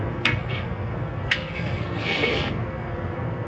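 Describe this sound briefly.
Marinated chicken and vegetables frying in a wok over a gas flame, with a metal skimmer scraping and clicking against the pan as they are stirred.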